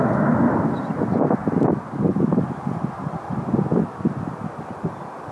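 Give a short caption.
An Avro Vulcan bomber's four Rolls-Royce Olympus turbojets as it flies past.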